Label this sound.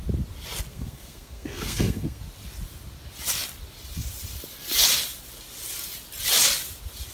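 scythe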